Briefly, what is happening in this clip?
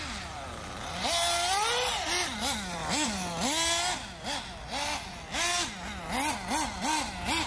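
Nitro glow engine of a Serpent RC buggy revving hard as it is driven: rising whines on full throttle and many quick throttle blips, its loudness swelling and fading. It is running on a freshly fitted Reds Racing turbo glow plug.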